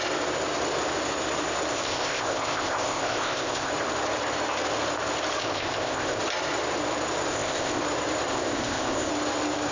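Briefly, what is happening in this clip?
Liebherr tracked hydraulic excavator demolishing a building: its diesel engine runs steadily under a continuous crunch and clatter of breaking masonry and falling rubble, with a few sharper knocks.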